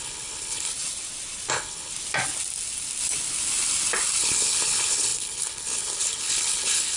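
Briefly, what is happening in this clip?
Food sizzling in a hot cast-iron skillet over a tabletop gas burner, the sizzle growing louder and busier as vegetables go into the pan.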